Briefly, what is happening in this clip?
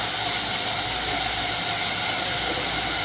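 Five-axis CNC router running as its head moves over the table.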